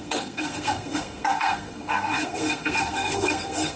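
Metal spoon scraping and clinking against a metal pan while stirring a batch of peanut brittle in jaggery syrup. Irregular scrapes a few times a second, with a sharper knock about one and a half seconds in and another near the end.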